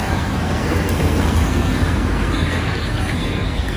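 City street ambience: a steady low rumble, with faint bird chirps coming in past the middle.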